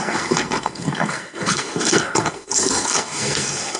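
Cardboard box and plastic packaging being handled as the box is unpacked: irregular rustling and crinkling with a few sharp knocks, the loudest about three seconds in.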